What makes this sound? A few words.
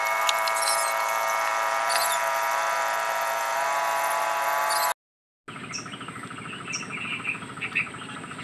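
rooster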